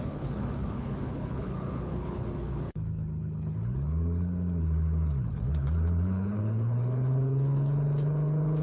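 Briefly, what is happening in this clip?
Heavily turbocharged Nissan GT-R R35 twin-turbo V6 on twin Precision 64 mm turbos accelerating flat out, its pitch climbing and dropping sharply at each upshift. At top speed a loud rush of wind joins it, with two short hissing bursts, before the engine note falls away as the car slows.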